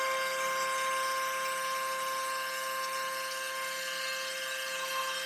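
CNC-mounted wood router running with a steady high-pitched whine as its bit travels along a slot in a walnut board.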